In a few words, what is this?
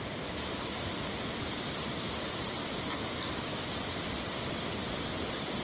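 river rapids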